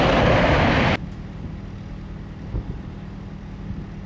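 Scania V8 truck on the road: loud engine and rushing road noise that cuts off suddenly about a second in. A much quieter, steady engine hum follows.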